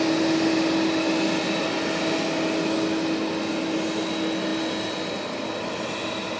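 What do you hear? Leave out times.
Boeing 767 jet engines running with a steady whine over a broad rush, fading gradually as the airliner rolls away along the runway.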